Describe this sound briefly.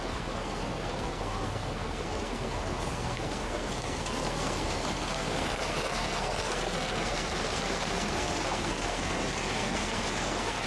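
Water from a large fill hose gushing into a swimming pool, a steady splashing rush on the pool's surface.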